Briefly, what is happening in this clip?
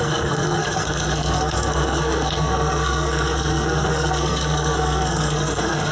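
Steady flowing water with a low constant hum, typical of an aquarium pump circulating the tank water.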